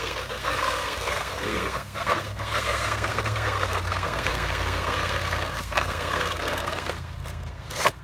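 Plastic snow pusher shovel scraping along a concrete sidewalk as it pushes snow, a continuous scrape with a couple of sharp knocks near the end.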